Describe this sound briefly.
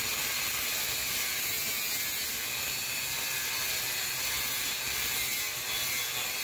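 Angle grinder with a cutting disc cutting through a Kawasaki Ninja R's steel motorcycle frame, the disc grinding steadily against the metal.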